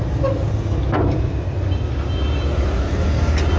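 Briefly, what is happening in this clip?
Scattered metal clicks and knocks of hand work on the truck's frame and brake fittings.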